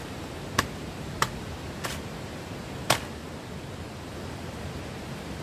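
Five sharp clicks or knocks, the first four roughly two-thirds of a second apart and the last, the loudest, about a second later, over a steady hiss of background noise.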